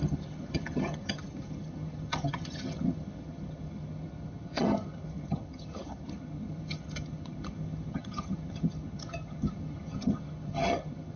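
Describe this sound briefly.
Hands folding oiled bread dough in a glass baking dish: quiet handling sounds of the dough, with a few sharp knocks against the glass dish.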